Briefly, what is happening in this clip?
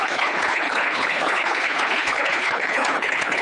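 A small crowd applauding: dense, steady hand clapping with voices mixed in.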